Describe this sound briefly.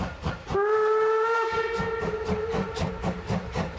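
DR class 52.80 two-cylinder 2-10-0 steam locomotive 52 8134 working toward the listener with a steady rhythmic exhaust beat, and steam hissing from cylinder drain cocks that no longer close properly.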